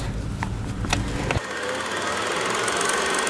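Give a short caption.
Scattered metal clicks from a 10 mm wrench being worked on a bolt inside a truck's door pillar, over a low handling hum.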